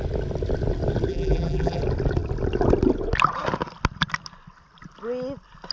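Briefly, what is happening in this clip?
Muffled rushing and bubbling water heard underwater as a freediver rises along the line, thick with small crackles.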